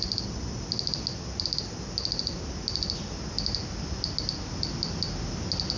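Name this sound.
cicada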